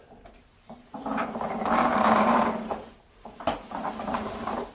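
A 3D-printed R2-D2's foot drive motors turning the droid in place on carpet, a noisy motor whir and grind. It starts about a second in, drops away briefly near three seconds, then picks up again with some clicking. The owner is not sure whether the noise comes from the carpet or from loose-ish drives.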